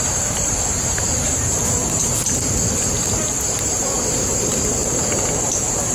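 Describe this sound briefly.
A steady, high-pitched insect chorus drones without a break.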